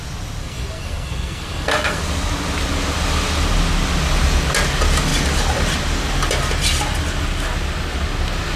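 A metal utensil scraping and clinking against a small metal saucepan while noodles are scooped out into a bowl, with a few sharp clinks, over a steady low rumble.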